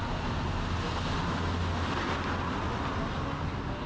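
Street traffic noise, with a motor vehicle going past that swells louder about two seconds in.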